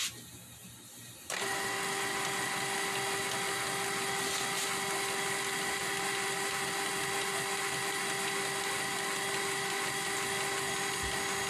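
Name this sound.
printer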